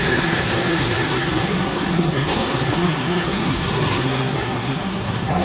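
Steady low rumble of a train in a railway station, with a thin steady tone that stops under one and a half seconds in and a single click midway.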